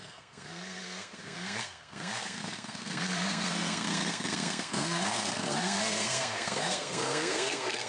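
Dirt bike engine revving up and falling back over and over as the rider works the throttle over rough ground, getting louder as the bike comes close, loudest from about four and a half seconds in.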